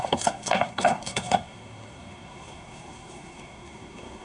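Small spring clips clicking and clattering as they are unclipped from the scale netting and set down on the workbench: a quick run of sharp clicks over about a second and a half.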